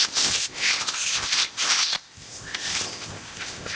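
Paper rustling and crinkling as sheets of notes are handled, with small clicks, stopping abruptly a little after two seconds in; fainter clicks and rustles follow.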